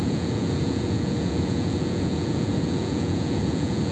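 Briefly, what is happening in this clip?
Airliner cabin noise in flight: the steady rush of the jet engines and airflow, heard from a window seat, with a faint steady hum running under the low rumble.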